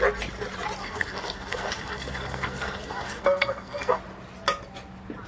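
Wooden pestle and metal ladle mixing a liquid chili dressing in a large mortar: a wet sloshing, scraping stir, then from about halfway several sharp ringing clinks of the ladle against the mortar and a heavier knock near the end.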